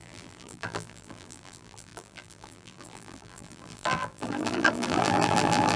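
Domestic sewing machine starting up about four seconds in and then running steadily as it stitches a seam; before that, only faint small clicks.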